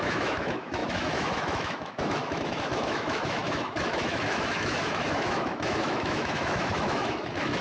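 A string of firecrackers going off on the ground, a rapid, continuous rattle of bangs, with a few brief lulls.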